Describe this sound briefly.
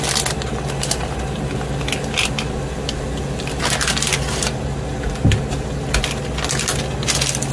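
Plastic instant-noodle seasoning sachets crinkling and rustling in scattered short crackles as they are handled, torn and shaken out over a pot, over a steady low hum.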